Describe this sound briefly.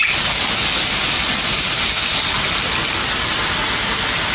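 Diced potatoes, carrots and salami sizzling in oil in a nonstick frying pan, a steady hiss. A wooden spoon stirs them, scraping and knocking against the pan in short irregular strokes.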